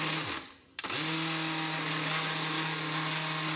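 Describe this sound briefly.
Cuisinart SmartPower Duet countertop blender motor running loud and steady, blending frozen strawberries and ice into a shake.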